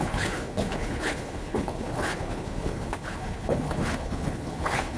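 Footsteps on steel floor grating, uneven steps about a second apart, with a sharp knock about three seconds in, over a steady low rumble.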